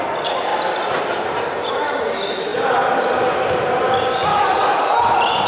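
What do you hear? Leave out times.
Basketball being dribbled on a hardwood gym floor, with short high squeaks typical of sneakers on the court and voices of players and spectators ringing in the large hall.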